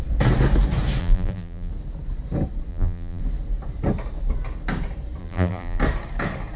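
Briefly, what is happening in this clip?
Rail-guided bobsled car (mountain coaster) running down its steel track: a steady rumble of the wheels on the rails with frequent clicks and clatter at the rail joints.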